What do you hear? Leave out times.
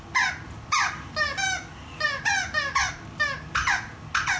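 Squeaker inside a plush dog toy squeaking over and over as a toddler presses it under his foot: many short squeaks, often falling in pitch, some in quick wavering runs.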